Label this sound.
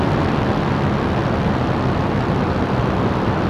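ultralight aircraft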